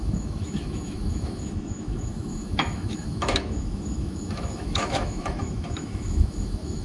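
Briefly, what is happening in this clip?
Scattered light clicks and clinks of hand tools on metal as the valve clearances on a riding mower's engine are adjusted and checked, over a steady chirring of crickets.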